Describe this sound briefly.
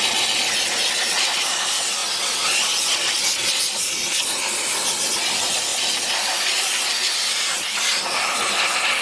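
VX5000 steam cleaner's nozzle jetting steam into a car door jamb: a continuous high hiss with small surges as the nozzle is worked up and down, agitating degreaser on the jamb.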